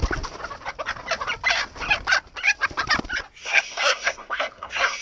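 Hens squawking and clucking in quick, repeated calls as one is grabbed by hand and caught.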